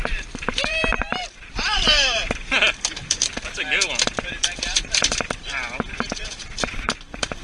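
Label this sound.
camera handling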